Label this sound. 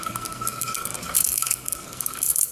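magnet balls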